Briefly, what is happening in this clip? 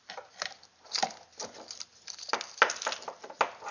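Plastic wiring-harness connectors and cables being handled and fitted: scattered small clicks and faint rustling.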